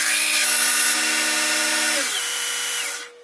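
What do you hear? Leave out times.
Belt grinder running with a steady motor hum, a san mai knife blade ground against the abrasive belt in repeated scraping passes during shaping before heat treatment.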